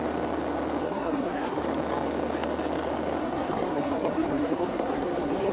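Boeing 737-700's CFM56 turbofan engines running steadily at climb power, heard inside the cabin by a window over the wing as an even, unchanging rush of engine and air noise.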